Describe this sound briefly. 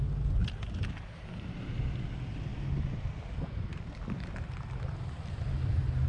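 Wind buffeting the microphone: a steady low rumble under a light hiss.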